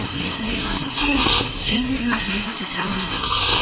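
Two airy slurping sips of coffee from a mug, the first a little past a second in and the second near the end, with a low voice between them.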